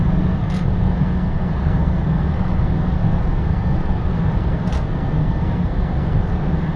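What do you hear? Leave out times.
Steady loud rumble and rush inside an Airbus A320's cockpit as the airliner rolls along the runway on its landing rollout, heaviest in the low end. A few faint sharp clicks sound here and there.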